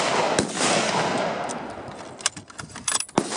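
Rifle shots on a firing line: sharp reports at the start, about half a second in and near the end, with a long echoing rumble rolling between them. A few light clicks come just before the last shot.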